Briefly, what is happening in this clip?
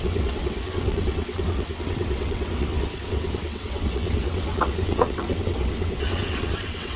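Shore crane's engine running steadily under load as it hoists a rescue boat, a continuous low hum with a regular pulse.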